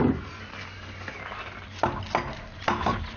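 Mallet blows on the cylinder head of a Suzuki RG500 engine, knocking the head loose from the cylinders. A short cluster of knocks at the start, then four sharp blows in two pairs from about two seconds in.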